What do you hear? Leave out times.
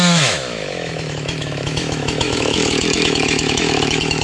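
Husqvarna two-stroke chainsaw bucking logs.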